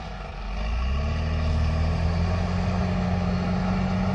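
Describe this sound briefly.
Caterpillar crawler bulldozer's diesel engine running steadily as the dozer pushes earth.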